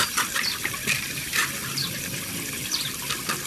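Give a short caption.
A knife splitting an upright bamboo pole lengthwise.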